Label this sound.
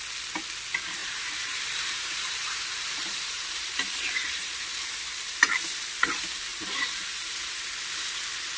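frying pan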